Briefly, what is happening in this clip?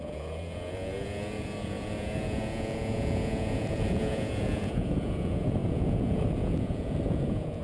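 Vespa scooter's single-cylinder engine under way.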